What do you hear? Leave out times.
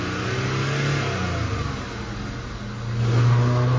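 1990 Toyota Camry LE's 2.5-litre V6 engine being revved in neutral, first heard from inside the cabin with slower rises and falls in engine speed.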